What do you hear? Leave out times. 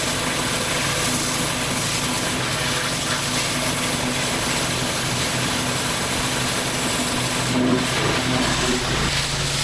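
Pressure washer engine running steadily over a constant high hiss.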